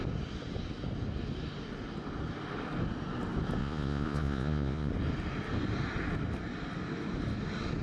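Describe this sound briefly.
Boeing 737 jet engines running at low taxi thrust.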